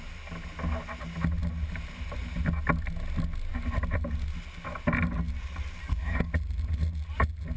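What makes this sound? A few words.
whitewater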